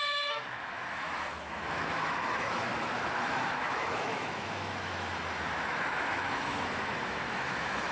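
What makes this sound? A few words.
siren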